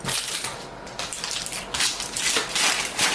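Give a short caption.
Plastic candy bag and the wrappers of individually wrapped milk candies crinkling as a hand rummages through them, in irregular rustles.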